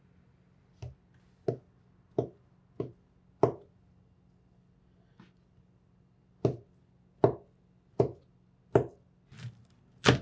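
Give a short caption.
Kitchen knife cutting on a wooden cutting board.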